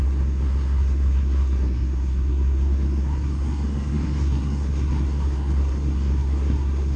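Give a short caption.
Acura Integra GSR engine heard from inside the cabin.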